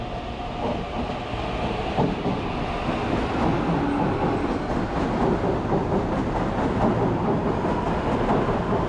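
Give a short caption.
Electric multiple-unit commuter train passing along a station platform.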